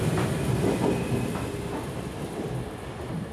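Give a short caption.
JR Kyushu 305 series electric train pulling away: its VVVF inverter and permanent-magnet traction motors whine in several tones that rise together as it accelerates, with a few clicks from the wheels.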